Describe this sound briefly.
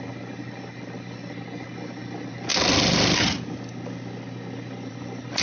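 Industrial sewing machine stitching in short runs.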